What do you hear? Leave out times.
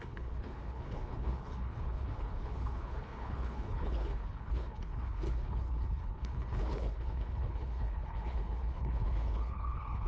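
Wind buffeting the microphone of a bicycle-mounted camera while riding, a loud steady low rumble, with traffic noise mixed in and a few light clicks.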